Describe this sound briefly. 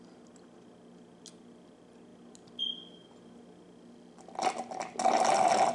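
Eggnog cocktail sipped through a straw from a nearly empty wine glass: a few faint clicks.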